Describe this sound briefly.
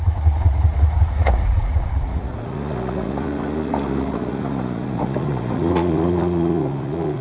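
A first-generation Subaru Forester's flat-four engine running rough on only two cylinders after a coil-pack failure, heard from inside the cab as the car moves along the track.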